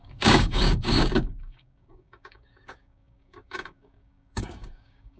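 Cordless power driver run in three short bursts on a tight rear-seat mounting bolt, followed by a few small clicks and knocks of metal parts being handled.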